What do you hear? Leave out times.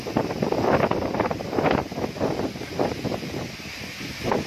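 Strong dust-storm wind buffeting the phone's microphone in uneven gusts.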